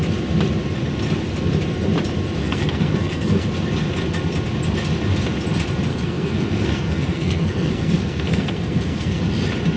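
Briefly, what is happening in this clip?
Locomotive running and rolling on rails as it pushes a Russell snow plow through snow, heard as a steady rumble with light rail clicks from inside the cab.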